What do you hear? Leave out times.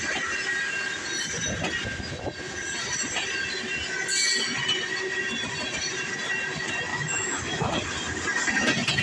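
CN freight train's cars rolling past, steel wheels squealing in a steady high tone, with clicks and knocks from the wheels over the rail joints.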